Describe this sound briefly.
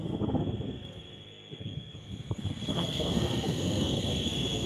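Airbank Puffer Pro electric pump running and inflating a kite, a steady high whine over a rushing noise.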